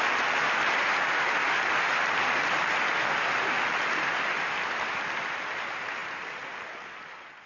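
Audience applauding, an even patter of many hands that gradually fades away.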